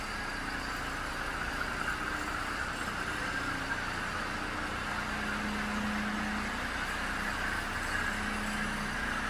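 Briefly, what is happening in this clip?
DAF CF75.310 truck's 310 bhp Euro 5 diesel engine idling steadily: a continuous low hum with a fainter, steady whine above it.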